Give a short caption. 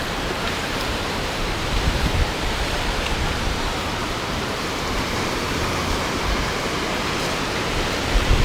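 Ocean surf washing onto a beach.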